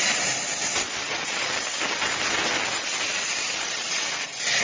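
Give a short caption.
CNC plasma cutting machine at work: a steady, loud hiss from the plasma torch cutting steel plate, with small rises and dips in level.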